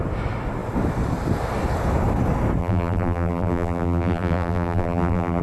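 Wind buffeting the microphone of a 360 camera carried on a moving bicycle, a loud, uneven low rumble and hiss with the street's traffic underneath.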